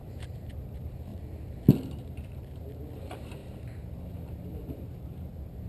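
Golf clubs knocking together in a golf bag as a club is drawn and handled, with one sharp knock about two seconds in and a few faint clicks, over a steady low rumble.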